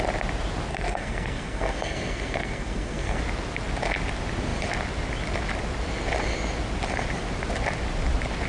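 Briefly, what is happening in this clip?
Footsteps on a gravel track: quiet, irregular crunches and clicks of stones underfoot at a walking pace.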